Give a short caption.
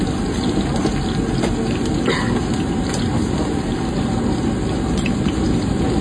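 Gorditas frying in a pot of hot oil: a steady sizzle and rush, with a few light clicks of utensils against the pots and plates.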